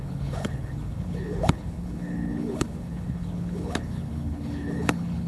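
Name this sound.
rope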